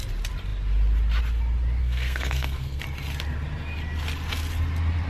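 Weeds being pulled by hand from a gravel strip: scattered crackles and rustles of stems and roots tearing free and gravel shifting. A steady low rumble runs underneath and is louder than the crackles.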